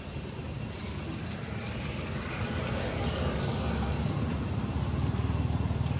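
A motor vehicle's engine running with a low hum that grows steadily louder.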